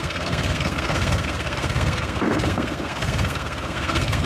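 Farm tractor's diesel engine idling with a steady low, pulsing rumble. A brief, louder burst of sound comes about halfway through.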